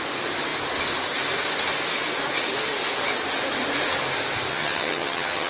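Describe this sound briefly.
Heavy rain falling on a tin roof: a steady, even rush of noise.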